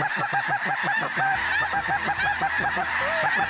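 A large flock of snow geese calling as it circles and drops in, a dense chorus of many overlapping calls with no let-up.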